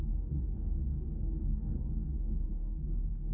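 Kia XCeed's 1.6 CRDi diesel engine running, a steady low rumble.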